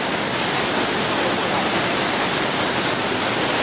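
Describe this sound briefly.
Waterfall in a rocky mountain gorge, water pouring over rocks in a loud, steady rush with no let-up.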